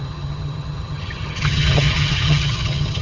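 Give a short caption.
Water poured from a white plastic bucket over a person's head and splashing down over him.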